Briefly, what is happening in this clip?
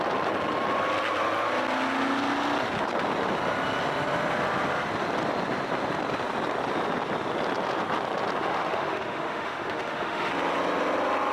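BMW K1200R Sport's inline-four engine running under way in the rain, under a steady rush of wind and rain noise.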